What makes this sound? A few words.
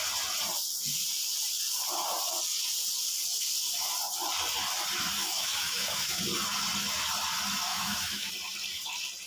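water tap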